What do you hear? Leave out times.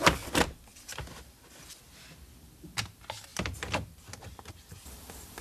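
Plastic center console trim of a Mazda MX-5 being handled and pressed into place, with the leather shift boot fitted around the gear lever: irregular clicks, light knocks and rustling.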